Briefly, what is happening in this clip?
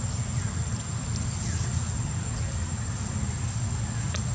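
Steady outdoor background noise.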